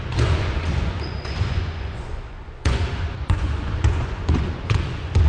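Basketball being dribbled on a hardwood gym floor: sharp bounces about two a second, each ringing on in the hall's echo, with a pause of about two seconds half a second in.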